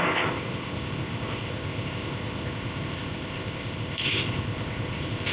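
Batter-coated green chillies (mirchi bajji) deep-frying in oil: a steady sizzle over a low hum. A sharp clink comes just after the start, and two more near the end.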